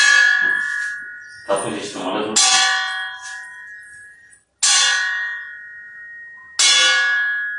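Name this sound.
steel plate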